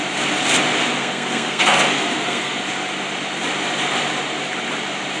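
Steady ventilation hum, with plastic cling film crinkling as it is wrapped tightly by hand around a meat roll; two sharper crackles of the film about a half and one and a half seconds in.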